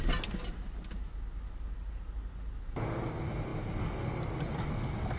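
Road and engine noise from inside a moving car, picked up by a dashcam microphone. The sound changes abruptly about three seconds in.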